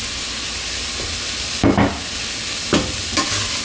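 Chopped leeks, carrots and mushrooms sizzling steadily in olive oil in a stainless steel saucepan while being stirred with a wooden spoon. Three sharp knocks come in the second half, the first, about two seconds in, the loudest.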